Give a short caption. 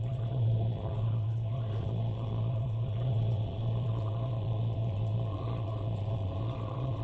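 Consul 16 kg top-load washing machine draining: its drain pump runs with a steady hum while water runs out of the tub.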